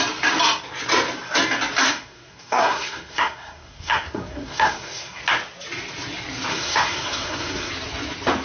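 Kitchen knife chopping lemongrass stalks on a round wooden cutting board: sharp, irregularly spaced knocks of the blade on the wood.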